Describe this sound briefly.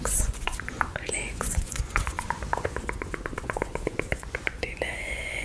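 Fast, close whispering into a foam-covered microphone, broken by many short clicks.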